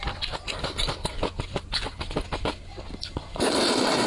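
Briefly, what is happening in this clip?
Close-miked eating sounds: many short wet mouth clicks from chewing.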